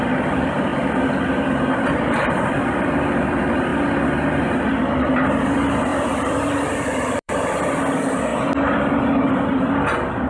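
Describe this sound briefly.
Yanmar diesel engine of a Shanding SD75W wheeled excavator running steadily at working revs as the machine moves and swings its boom.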